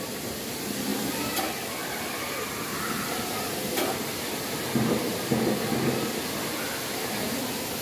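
Steady rushing hiss of air from the blowers that feed a play structure's foam-ball air cannons, with faint voices in the background.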